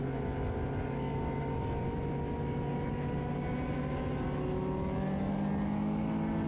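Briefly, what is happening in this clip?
Car engine under a long acceleration.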